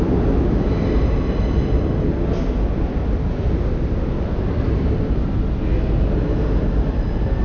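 Steady low rumble of subway station ambience, with no rise or fall.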